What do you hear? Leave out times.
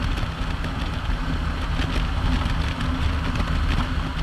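Kawasaki Vulcan 900 LT's V-twin engine running steadily at highway cruising speed, under a heavy rush of wind over the microphone.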